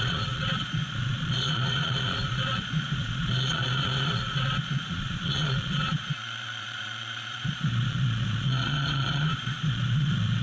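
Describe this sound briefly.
End mill on a small CNC mill (a modified OpenBuilds MiniMill) helical-ramping down into aluminum.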